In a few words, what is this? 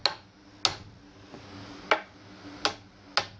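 hammer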